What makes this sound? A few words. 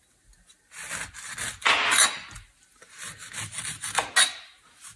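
knife chopping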